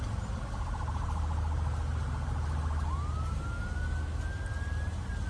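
A siren wailing: one slow rise in pitch starting about two and a half seconds in, then a slow fall near the end, over a steady low rumble.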